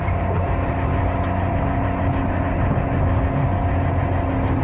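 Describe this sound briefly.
Diesel garden tractor engine running hard under load as it pulls the weight sled down the track, steady throughout with a steady whine over the engine note.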